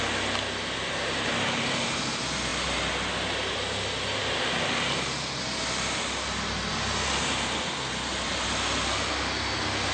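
Dyson Ball Animal Multifloor upright vacuum cleaner running on plush pile carpet with its cleaner head on the medium setting. The motor and brush bar run at full speed without bogging down. The sound swells and eases slightly as the cleaner is pushed back and forth.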